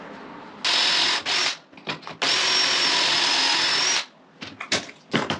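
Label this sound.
cordless drill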